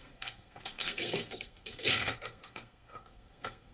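A metal tap splitter tool being handled and adjusted on a basin tap: irregular small metallic clicks and scrapes, with a longer rattle about two seconds in.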